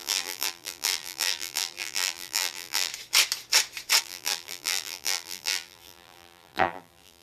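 Hand-twisted pepper mill grinding black peppercorns, a rhythmic crunching ratchet at about three strokes a second that stops about six seconds in, followed by two sharp knocks near the end.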